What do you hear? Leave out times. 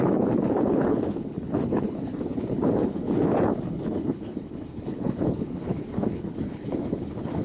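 Indistinct voices of people talking, with wind on the microphone.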